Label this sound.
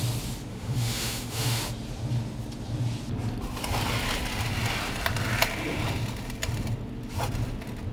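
trowel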